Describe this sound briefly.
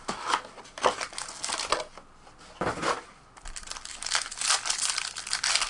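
A foil trading-card pack wrapper being handled and torn open by hand. A few sharp crackles come first.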